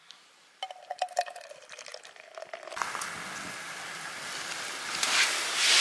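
Beer poured from a can into a stainless-steel-lined mug. It splashes into the empty metal cup with a ringing tone at first, then becomes a steady fizzing pour, loudest near the end as the foam head rises.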